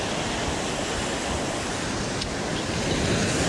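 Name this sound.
ocean waves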